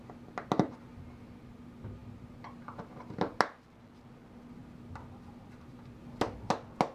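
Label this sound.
snuff tin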